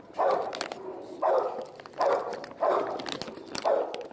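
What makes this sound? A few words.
dog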